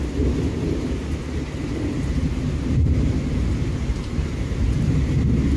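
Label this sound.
thunderstorm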